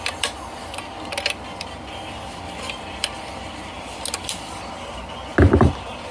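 Hand tools working on a NuTone bathroom fan's metal motor bracket: scattered light metallic clicks and taps, then a louder clatter of about three knocks near the end.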